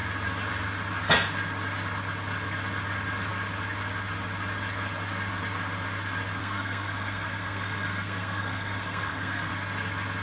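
Reef aquarium pumps running with a steady low hum and a hiss over it, and a single sharp click about a second in.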